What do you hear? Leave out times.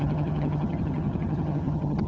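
Kubota RT120 walk-behind tractor's single-cylinder diesel engine running steadily under load, pulling cage wheels and a levelling board through flooded paddy mud.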